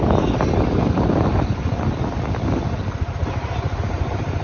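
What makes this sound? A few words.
motorcycle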